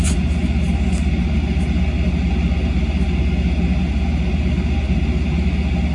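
Steady low rumble of a running air conditioner, with a fast, even flutter; a few faint clicks right at the start.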